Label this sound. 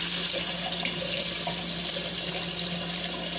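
water tap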